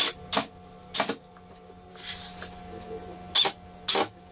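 About six short, sharp clicks and knocks, irregularly spaced, from a cordless drill-driver and the metal frame of a table being put together, with a softer rustle about two seconds in.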